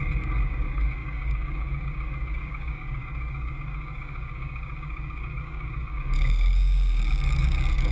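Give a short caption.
Caterham Seven engine heard from the open cockpit with wind rushing past, running steadily at part throttle.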